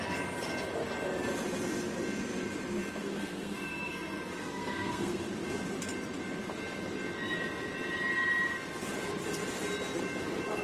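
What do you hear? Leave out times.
Freight train passing close by.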